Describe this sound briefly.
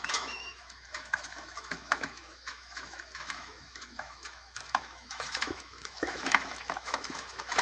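Pet rats scrabbling on a wire cage: irregular clicks, taps and rustles as their claws grip and rattle the bars.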